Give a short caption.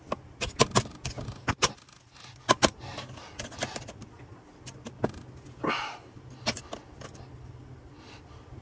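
Hand tools clinking and tapping against the metal parts of a 231J transfer case being reassembled. Scattered light clicks come first.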